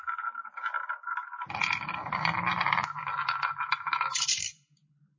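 Two marbles rolling and rattling down a wavy groove in a wooden marble-run track, a steady clatter that grows louder and deeper about one and a half seconds in. Near the end comes a sharp clatter as they drop into a toy truck's bed.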